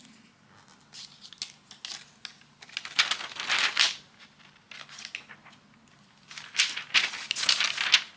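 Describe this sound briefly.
Cardboard and paper packaging being handled and unwrapped.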